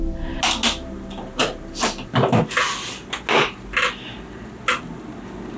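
Scattered light clicks and taps of small objects being handled, about seven in all, with a brief hiss near the middle.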